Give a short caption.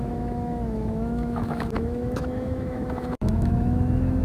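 A steady motor drone with a low rumble and a humming tone that dips and rises slightly in pitch.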